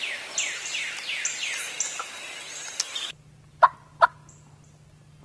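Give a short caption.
Turkey yelping: a few single notes.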